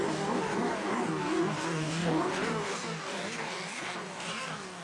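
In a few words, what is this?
snowmobile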